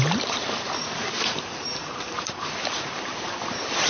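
A few sharp clicks and knocks from fishing tackle being handled, the loudest near the end, with faint short high chirps of birds.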